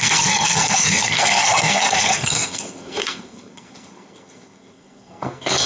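Wire whisk stirring a thin sauce mixture in a stainless steel pot, scraping and clinking rapidly against the metal for about three seconds, then stopping. A short knock follows near the end.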